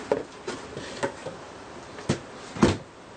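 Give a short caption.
Cardboard shipping box being opened and rummaged by hand: crinkling and rustling of flaps and packing in short bursts.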